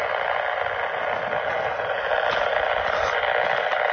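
Radio receiver tuned to 430 MHz giving out a steady hiss of static through its speaker, carrying faint electrical interference from the power line that the Yagi antenna is picking up; it grows a little louder about two seconds in.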